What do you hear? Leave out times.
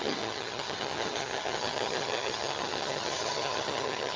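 Loaded freight train of covered grain hopper cars rolling past, wheels clicking steadily over the rail joints.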